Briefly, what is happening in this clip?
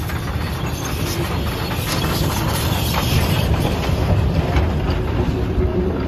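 Steam locomotive 'Bison' and its train of vintage carriages passing at close range: a steady low rumble of wheels on the rails with clicking over the rail joints, growing louder as the locomotive goes by.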